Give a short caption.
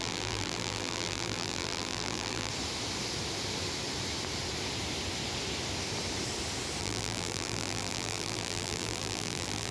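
Mountain river swollen by heavy rain, pouring over a waterfall: a steady, loud rush of white water.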